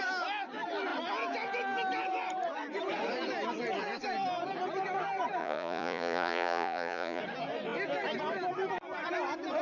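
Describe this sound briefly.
A crowd of men arguing all at once at close range, many voices talking and shouting over one another in a steady, unbroken din.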